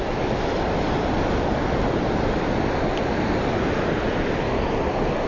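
Steady rush of ocean surf breaking and washing up the beach, mixed with wind buffeting the microphone.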